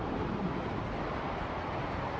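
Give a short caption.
China Railway CR400 Fuxing high-speed train passing at speed: a steady rush of wheel and air noise.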